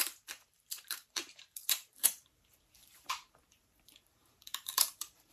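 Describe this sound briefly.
Close-up eating sounds of salted marsh crab and fresh cucumber: irregular crisp crunches and wet chewing.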